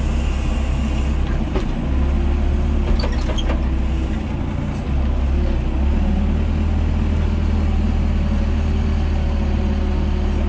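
Doosan DX55 excavator's diesel engine running steadily, heard from inside the cab as the hydraulic arm swings and digs. The engine's level steps up a few times under the load of digging and lifting.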